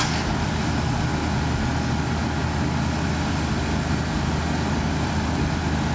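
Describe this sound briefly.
Concrete pump truck's engine running steadily to drive the hydraulics as the boom folds down.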